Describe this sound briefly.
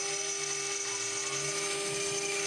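Spindle of a metal CNC router milling aluminium plate: a steady high whine with cutting noise.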